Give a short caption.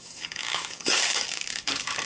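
Plastic and card packaging of a die-cast toy car crinkling and crackling as it is handled.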